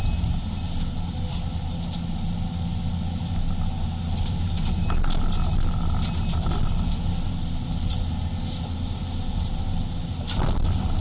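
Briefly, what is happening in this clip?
Sumitomo SH350-HD excavator's diesel engine running steadily under load, heard from inside the cab, with a few sharp knocks of raw rock against the steel skeleton bucket.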